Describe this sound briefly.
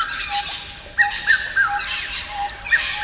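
Birds calling.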